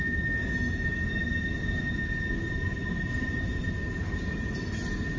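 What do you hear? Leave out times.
Freight cars of a mixed freight train rolling past.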